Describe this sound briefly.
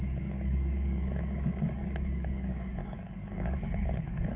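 Rock crawler's engine running at low speed, its revs swelling and dropping, as it works under load up a steep rock ledge.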